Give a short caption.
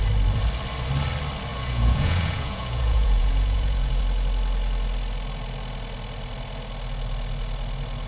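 1996 Ford Fiesta's 1.3 Endura-E four-cylinder petrol engine idling.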